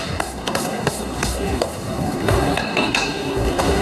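A cooking utensil knocking against a pan as chicken is stirred. There are about eight sharp knocks at an uneven pace, most in the first two seconds, and the loudest comes a little after three seconds.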